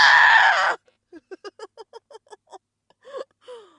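A woman's loud wailing cry for about a second, then a run of short quick breathy vocal pulses, about seven a second, and two short falling moans near the end: an emotional sobbing reaction.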